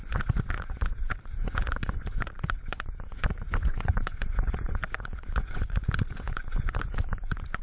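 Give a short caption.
Mountain bike descending a rocky dirt trail: a constant run of clattering knocks and rattles as the bike rides over stones, over a heavy, low wind rumble on the camera microphone.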